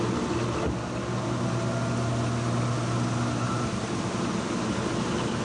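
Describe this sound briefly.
Panasonic NA-F180P7T top-load washing machine running through its wash cycle with a steady motor hum.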